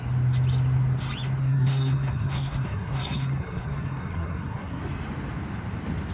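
Repeated short squeaks and scrapes as the stuck lower end of an old rear shock absorber and its rubber bushing are worked off the mounting stud. A steady low hum runs through the first half, and there is one sharp click about six seconds in.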